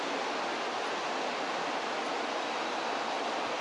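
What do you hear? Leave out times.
Steady, even rushing noise of a Shinkansen station platform, with no distinct events.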